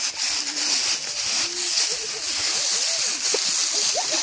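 Footsteps crunching and shuffling through dry fallen leaves, several people walking at once.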